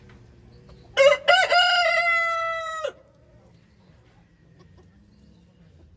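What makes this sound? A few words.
rooster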